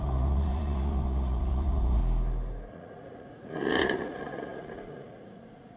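Jaguar XFR-S's supercharged 5.0-litre V8 idling just after start-up, first heard from inside the cabin as a steady low hum. After a cut to the exhausts, it gives one short rev blip about three and a half seconds in and drops back to a quieter idle rumble.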